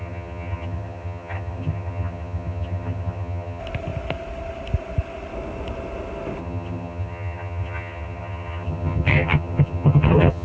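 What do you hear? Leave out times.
A wooden toy fire engine being handled.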